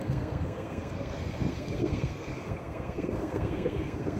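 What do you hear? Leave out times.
Close-range New Year's fireworks and burning ground flares: a continuous rushing noise broken by half a dozen sudden loud hissing bursts.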